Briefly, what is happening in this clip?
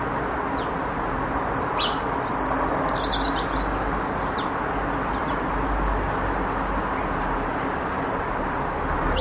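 Small garden birds chirping: short, high, down-slurred notes scattered throughout.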